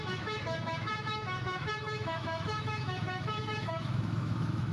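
A Basuri bus's telolet horn playing a rapid tune of short stepped notes, which stops about four seconds in. A low engine rumble runs underneath.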